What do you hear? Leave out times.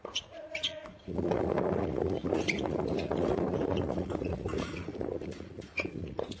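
Tennis balls struck by rackets in a doubles rally: a run of sharp pops at uneven intervals, mixed with footsteps on the hard court. Players' voices call out several times, and stretches of low wind rumble sit on the microphone.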